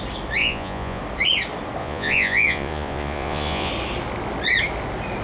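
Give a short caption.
Small aviary birds chirping.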